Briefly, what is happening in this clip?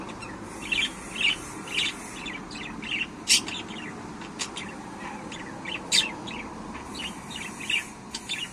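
Budgerigars chirping and chattering.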